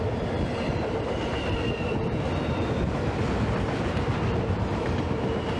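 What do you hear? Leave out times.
Norfolk Southern intermodal freight train's loaded well cars passing close by: a loud, steady rumble of steel wheels on rail with clickety-clack from the rail joints.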